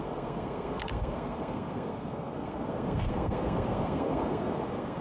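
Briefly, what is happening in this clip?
Surf washing on a sandy beach as a steady rush. A few sharp clicks cut through it.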